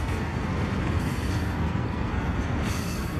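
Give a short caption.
Freight train of tank cars rolling past at close range: a steady rumble of wheels on rail, with irregular short, high-pitched wheel squeals.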